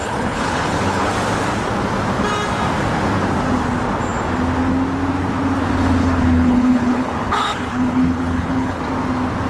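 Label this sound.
car engine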